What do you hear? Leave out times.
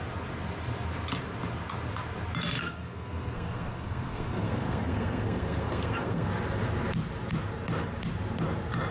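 Hand hammer striking a hot wrought iron axe blank on a steel anvil, over a steady background noise.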